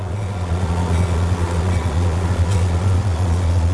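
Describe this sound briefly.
Blue Ridge Southern EMD diesel locomotives approach and pass with a steady low engine drone. The horn sounds four blasts, long, long, short, long, the warning signal for a grade crossing. After the locomotives pass, freight cars roll by on the rails.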